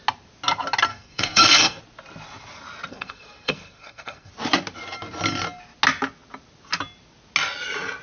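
A DeWalt cordless circular saw and its 6.5-inch steel blade being handled while the blade is fitted: scrapes, light metal clinks and knocks, with a loud clatter about one and a half seconds in.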